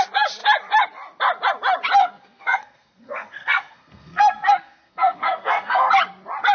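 Dog barking over and over in quick runs of short barks, several a second, with a couple of brief pauses midway.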